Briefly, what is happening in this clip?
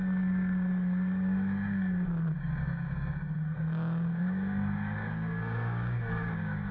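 Engine of a vehicle towing a sled on a rope.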